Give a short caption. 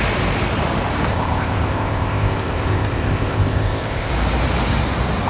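Street traffic with a double-decker bus pulling past close by.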